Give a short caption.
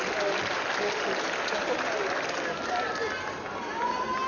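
Crowd of spectators calling out and cheering, many voices overlapping, as runners come in to the finish.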